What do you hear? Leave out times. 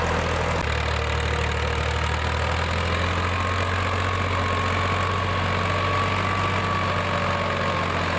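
Agri King 20-55 4x4 tractor's diesel engine running steadily under load while dragging a land leveller through sand, with a wavering whine over the engine note.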